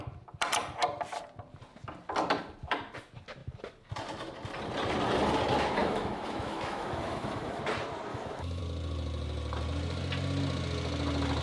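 Clinks and knocks of a tow strap's steel hook being fitted onto an eye bolt and the strap being handled. Then, from about eight and a half seconds in, a small mini truck's engine idling steadily.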